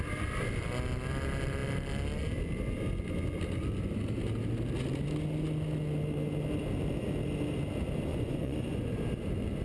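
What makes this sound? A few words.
model airplane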